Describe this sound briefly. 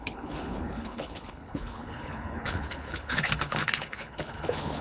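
Handling and movement noise as a person climbs into a semi-truck cab: rustling of clothing and the phone, a string of sharp clicks and knocks, and metallic jingling.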